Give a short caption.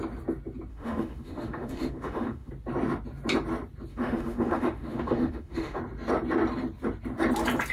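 Threaded pipe fitting, doped with pipe dope, being turned by hand in a pump's threaded port: a string of short, irregular scraping and rubbing sounds as the threads turn. The fitting is being worked because it is not yet seated properly.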